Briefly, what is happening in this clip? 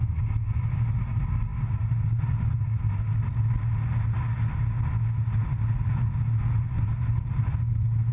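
Steady low rumble of a vehicle driving at speed, picked up by a camera mounted low on the outside of the vehicle, close to the road.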